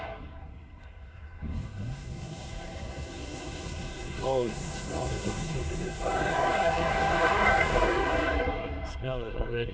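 A passing train's horn sounds in blasts: a brief one at the start, then the rumble of the train rising from about one and a half seconds in under steady tones, and a long, loud horn blast in the last few seconds whose pitch drops near the end.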